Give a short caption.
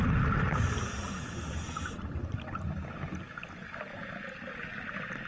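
Scuba diver's breathing heard underwater.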